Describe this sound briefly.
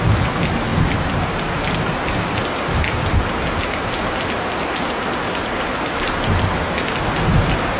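Steady rain falling, with many separate drops heard as sharp ticks over an even hiss.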